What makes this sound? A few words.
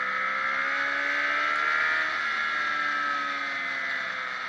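motorcycle engine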